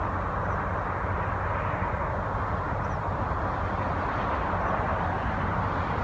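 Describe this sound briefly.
Steady distant rumble of an approaching freight train's diesel locomotives.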